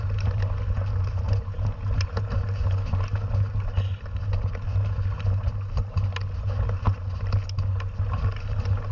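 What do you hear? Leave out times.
Mountain bike riding over a dirt and gravel forest trail: a steady, loud low rumble of wind buffeting the camera microphone and tyres on the ground, with frequent small clicks and rattles from the bike over stones.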